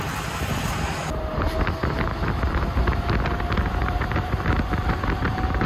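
Coach bus on the move, heard from inside: low road rumble with a steady whine that rises slightly in pitch and a patter of small rattles. It starts about a second in, after a short stretch of wind noise outdoors.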